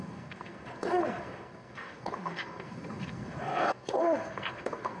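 Tennis ball hit with rackets during a rally: several sharp ball strikes about a second or so apart, two of them with a player's grunt.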